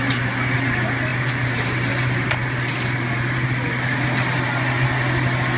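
36-inch industrial ceiling fan running with a steady low motor hum, and a single sharp click about two and a half seconds in.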